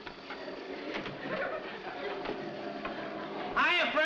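Upright vacuum cleaner motor running with a steady hum. A loud voice breaks in just before the end.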